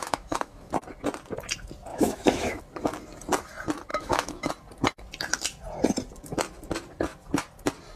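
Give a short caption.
Eating sounds.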